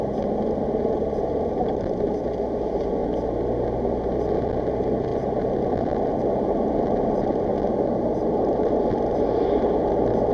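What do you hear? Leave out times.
Car engine and road noise heard inside the cabin. It is a steady rumble that grows slightly louder as the car gathers speed out of a roundabout onto the open road.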